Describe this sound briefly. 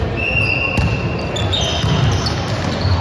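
Sneakers squeaking on a hardwood court as volleyball players move, several drawn-out squeaks.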